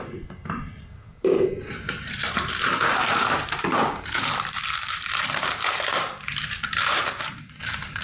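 A spice packet crinkling and rustling as it is handled and opened by hand, a dense crackle of many small clicks that starts about one and a half seconds in.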